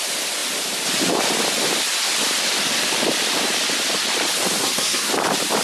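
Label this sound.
flowing water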